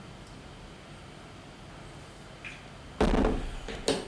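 Two heavy thumps about a second apart as a large plastic gallon water jug is shifted and set down on a wooden desk, over a low steady room hum.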